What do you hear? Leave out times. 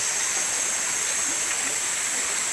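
Shallow rocky stream flowing steadily over stones.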